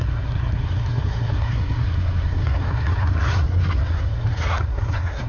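Mercedes-Benz GLC 300's 2.0-litre turbocharged four-cylinder idling steadily at the tailpipe, just after a remote cold start at about −31°C. The low drone eases slightly near the end, and a couple of brief scrapes come about three and four seconds in.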